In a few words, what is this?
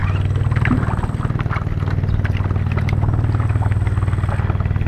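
boat engine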